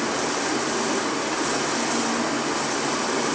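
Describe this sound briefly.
Flatbed UV printer printing on a large plastic sheet.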